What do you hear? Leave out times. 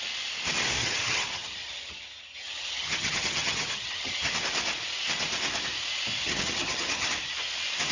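Corded electric hammer chiselling out a concrete door lintel to raise the opening. Steady hammering.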